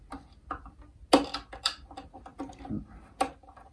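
Wooden tuning pegs of a violin being turned by hand to slacken the strings, giving a series of irregular sharp clicks.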